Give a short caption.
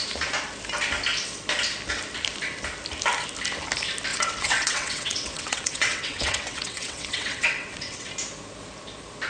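Raw chicken drumsticks being mixed by a gloved hand in a stainless steel bowl, coated in marinade and flour. The drumsticks and hand knock and clink irregularly against the metal bowl.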